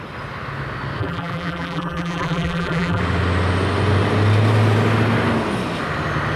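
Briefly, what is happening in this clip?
Scania R620's V8 diesel with an open, straight-through exhaust, running with a deep, steady engine note as the truck and trailer pull away and drive past.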